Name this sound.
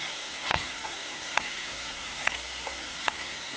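knife chopping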